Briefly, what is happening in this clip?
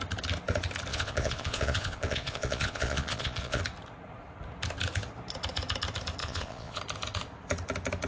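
Mechanical keyboard being typed on fast and continuously, a dense run of keystrokes with a deep thock under a click.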